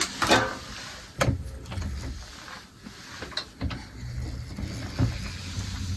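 Fleischmann model-railway turntable driven by a Faulhaber motor: a few light clicks and knocks, then a low, steady hum that starts about four seconds in as the drive runs quietly.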